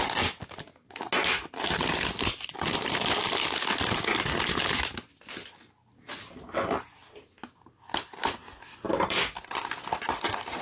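Scissors cutting open a foil blind-bag packet, then the crinkling of the foil wrapper and the inner foil pouch as they are handled, in bursts with a quiet pause of a few seconds in the middle.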